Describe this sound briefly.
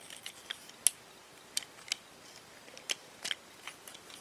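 Small plastic Transformers Mechtech Bumblebee figure being handled.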